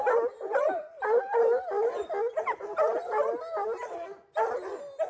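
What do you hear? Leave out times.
A pack of hunting hounds barking and baying, many voices overlapping almost without a break: hounds bayed up under a treed mountain lion.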